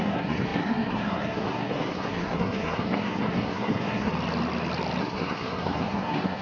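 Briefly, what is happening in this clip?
Single-engine light plane's piston engine and propeller droning steadily in flight, under heavy wind rush on a camera mounted outside under the wing.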